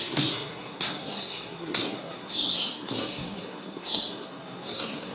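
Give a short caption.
Chalk writing on a small blackboard.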